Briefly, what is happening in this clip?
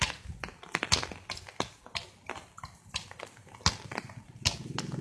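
Irregular sharp slaps and knocks of a basketball bouncing and bare feet hitting a wet concrete court.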